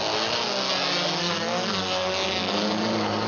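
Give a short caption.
Two race cars pass close one after the other on a dirt circuit, each engine revving up and down through its gears and fading away.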